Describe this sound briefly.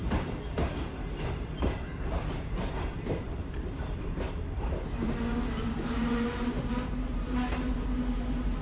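Pakistan Railways passenger express coming into the station, its wheels clattering steadily over the rail joints.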